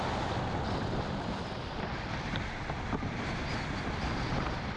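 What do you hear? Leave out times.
Wind buffeting a GoPro's microphone on a moving car, over a steady rumble of road and tyre noise.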